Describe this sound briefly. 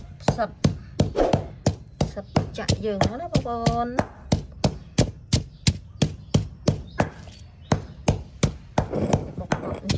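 Stone pestle pounding in a heavy stone mortar.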